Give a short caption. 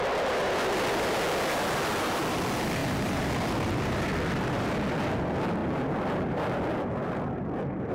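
F-16 Fighting Falcon jet engine noise as the jet climbs away overhead.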